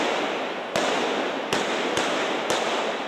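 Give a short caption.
Prop guns firing blanks.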